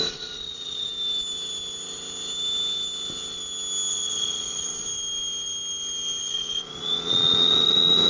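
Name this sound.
engraving tool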